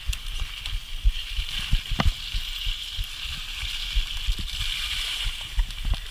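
Mountain bike descending a rough dirt trail: frequent irregular dull knocks and jolts from the bumps, one sharper knock a couple of seconds in, over a steady high hiss.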